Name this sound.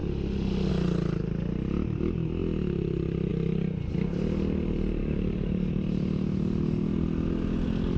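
traffic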